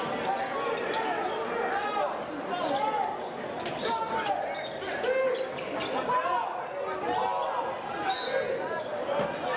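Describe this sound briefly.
A basketball being dribbled and bounced on a hardwood court during play, as short knocks under the steady chatter of a crowd of spectators.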